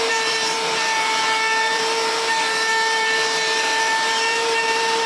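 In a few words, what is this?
router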